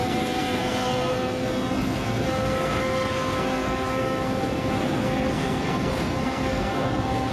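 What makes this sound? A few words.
freight train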